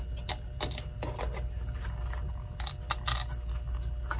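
Small metal parts of an electric clock movement clicking and tapping lightly as they are handled and fitted back into place, a dozen or so scattered light clicks.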